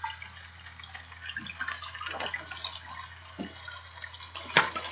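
A hardback picture book being handled and its pages turned: small rustles and clicks over a steady hiss, with one louder knock near the end.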